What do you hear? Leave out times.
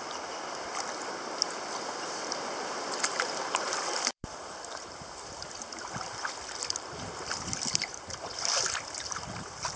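Water lapping and splashing around a sea kayak's hull as it moves through shallow sea water, with some wind on the microphone.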